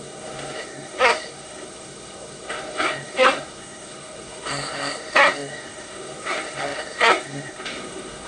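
Four short sharp chirps about two seconds apart, each led in by a faint, high, steady tone, over a steady low hum.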